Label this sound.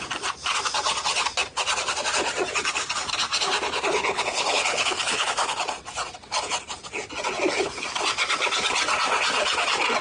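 glue bottle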